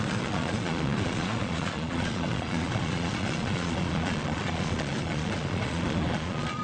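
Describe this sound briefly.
Freight train of railway tank cars rolling past, wheels clattering steadily over the rail joints.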